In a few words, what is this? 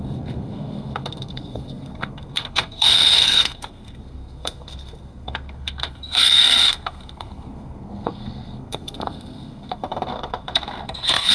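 impact wrench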